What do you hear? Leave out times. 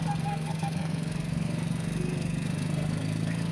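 Engine of a small open novelty ride car running steadily with a continuous low drone.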